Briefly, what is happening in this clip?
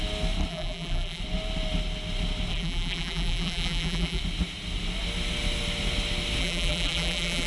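Yamaha two-stroke WaveRunner personal watercraft running at speed.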